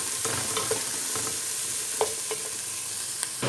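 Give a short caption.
Diced onion and green bell pepper sizzling in hot oil in an aluminium stockpot, stirred with a wooden spatula that clicks and scrapes against the pot.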